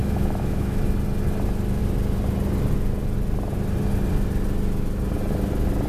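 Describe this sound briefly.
Small helicopter in flight heard from inside the cabin: engine and rotors running steadily, a constant low hum.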